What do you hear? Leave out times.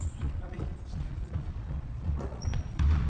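Basketball dribbled on a hardwood gym floor, echoing in the large hall.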